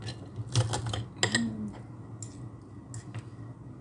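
Metal fork and spoon clinking and scraping against a ceramic plate while eating. There are a few sharp clicks, the loudest near the end.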